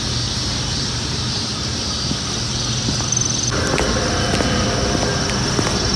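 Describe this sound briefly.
Insects chirring steadily in the garden vegetation.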